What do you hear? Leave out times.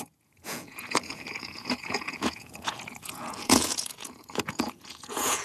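Close-miked eating: black-bean jjapagetti noodles slurped in and chewed with wet smacks and clicks.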